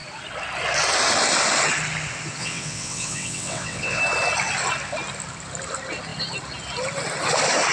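Small waves washing up onto a sandy beach, with two louder surges of rushing water: one about half a second in lasting about a second, and one near the end.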